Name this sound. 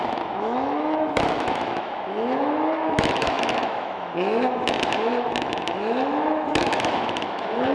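car exhaust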